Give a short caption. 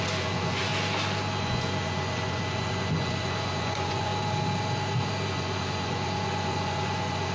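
Dental surgical suction running with a steady hum and whine.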